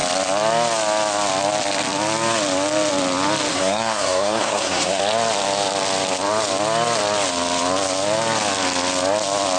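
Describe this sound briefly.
String trimmer running and cutting.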